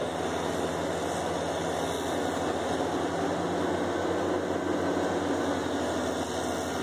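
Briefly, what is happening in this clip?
Diesel engine of a John Deere grapple skidder running steadily.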